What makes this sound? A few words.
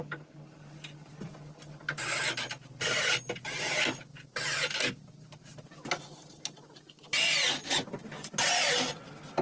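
orbital sander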